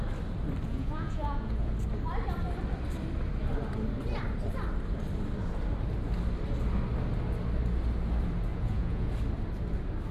National Museum of Natural Science, 台中市 - In the square
In the square